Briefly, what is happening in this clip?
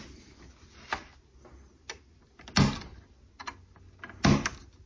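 Plastic kit parts cut from the sprue with a hobby knife: a series of sharp clicks as the blade snaps through the plastic gates.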